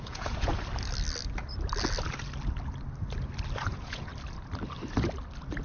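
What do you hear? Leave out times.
Water splashing and sloshing around a fishing kayak, with scattered knocks and clicks over a steady low rumble of wind, as a hooked striped bass is brought in.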